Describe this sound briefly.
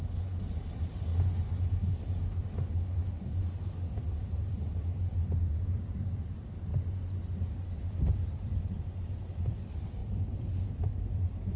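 Cabin noise of a car driving through a tropical storm: a steady low rumble of tyres on the wet road and wind.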